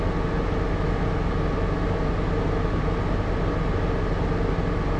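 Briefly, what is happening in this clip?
Keio city bus heard from inside the cabin, its engine running at a steady pitch.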